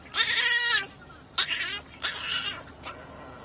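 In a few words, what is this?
dog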